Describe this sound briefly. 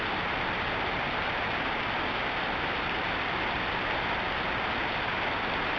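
Heavy rain pouring steadily onto a paved street, a constant even hiss with no breaks.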